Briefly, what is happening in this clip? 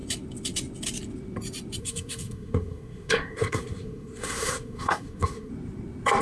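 A chef's knife peeling the skin off a Korean radish in quiet scraping strokes.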